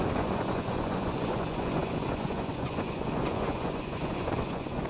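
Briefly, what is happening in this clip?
Wind rushing over the microphone of a camera on a moving recumbent bicycle.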